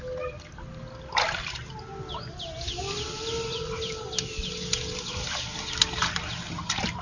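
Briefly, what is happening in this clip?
Muddy canal water sloshing and trickling softly around a wading man as he pulls a grass-clogged fishing net and works his hands through the grass of the bank, with a few sharp little clicks.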